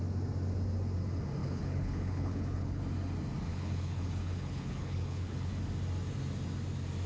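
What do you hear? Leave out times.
Rescue vessel's engines droning steadily at high speed, under the rush of spray and wind across the deck.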